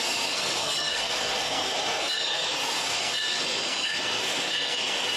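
Angle grinder grinding steel, a steady metallic screech with a high whine.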